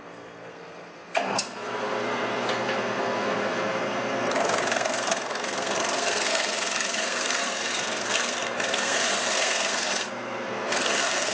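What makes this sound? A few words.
wood lathe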